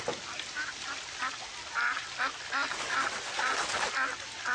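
Domestic ducks quacking over and over, short calls about every half second that grow louder from about two seconds in.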